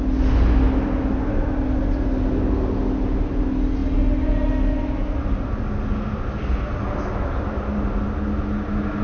the city, the country & me: february 18, 2013